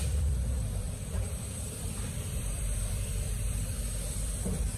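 Workshop air compressor running steadily with a low rumble, and a single thump near the end.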